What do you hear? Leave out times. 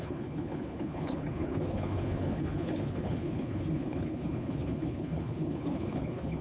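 Steady low hum of workshop machinery running.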